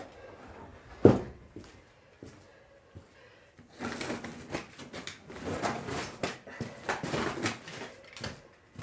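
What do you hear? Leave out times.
Plastic-wrapped bale of wood shavings being handled and opened: the plastic wrapping crinkles and tears and loose shavings rustle in irregular bursts.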